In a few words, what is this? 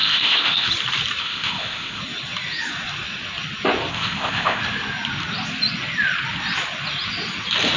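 bird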